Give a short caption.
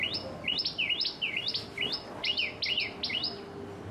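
Common tailorbird singing.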